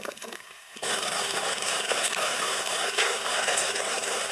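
Class 37 diesel locomotive 37901 standing with its engine idling: a steady, noisy hiss that starts abruptly about a second in, with one sharp click a little after the middle.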